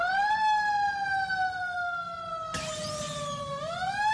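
Fire engine siren wailing: its pitch rises, falls slowly, then rises again about three and a half seconds in. A sharp click comes about two and a half seconds in, and a steady blaring tone takes over at the very end.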